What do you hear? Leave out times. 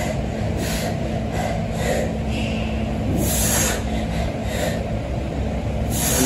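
A lifter breathing hard between bench-press reps: a run of short, sharp breaths.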